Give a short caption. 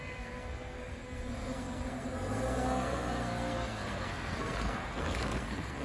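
Car driving over a railway level crossing on a wet road: tyres hissing on the wet surface and the engine note rising and falling as it passes.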